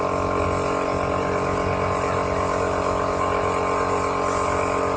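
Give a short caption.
Steady hum of an air compressor running continuously, with the hiss of compressed air from a paint spray gun. It holds even, with no starts or stops.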